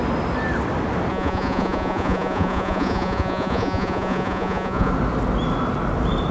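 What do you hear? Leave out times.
Steady outdoor background rumble with a few short, high chirps over it.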